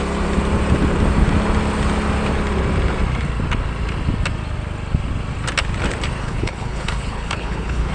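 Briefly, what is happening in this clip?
Small motorcycle engine running steadily at riding speed.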